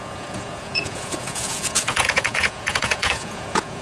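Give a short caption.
Plastic clicking and rattling as a power adapter and its cable plugs are handled and pushed into sockets.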